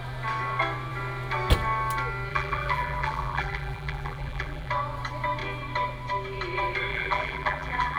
牡丹鄉199縣道, Pingtung County - At the intersection
At the intersection, Vendor carts selling ingredients, Traffic sound
Pingtung County, Mudan Township, 199縣道199號, 2 April 2018